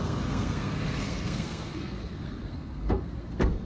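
Tailgate of a Maruti Suzuki WagonR being shut: two thumps about half a second apart near the end, the second the louder, over steady road traffic.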